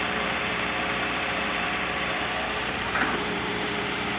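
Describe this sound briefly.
John Deere 595D wheeled excavator's diesel engine running steadily as it works the boom and bucket.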